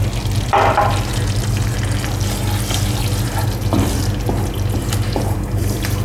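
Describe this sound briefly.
Wooden spatula stirring thick masala paste cooking in a frying pan, over a steady low hum.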